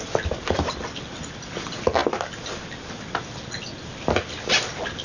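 Irregular light knocks, taps and scuffles of a kitten and an adult cat play-fighting on a floor mat, with a cluster of quick knocks a little past halfway and another near the end.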